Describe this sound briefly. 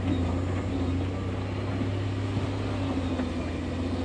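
Heavy diesel construction machinery running, with a continuous rumble and clatter of rock and stone.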